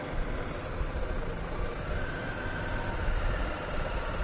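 CFMoto 800 motorcycle running at low speed through busy market traffic, with the rumble of its engine and surrounding vehicles.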